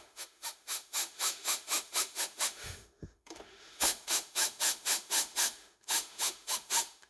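Milwaukee M18 cordless impact driver driving a terminal screw into a light switch, in two spells of rapid, evenly spaced strokes, about four a second, with a pause of about a second between them.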